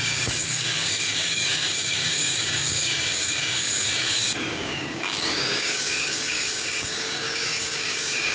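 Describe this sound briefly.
Electric angle grinder with an abrasive disc grinding a steel badik blade made from an old diesel-engine bearing, with a high grinding rasp.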